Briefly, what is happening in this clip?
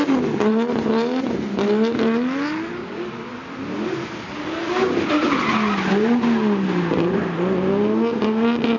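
Nissan Cefiro's RB25 2.5-litre straight-six revving hard, its pitch swinging up and down constantly as the car drifts, with tyres squealing.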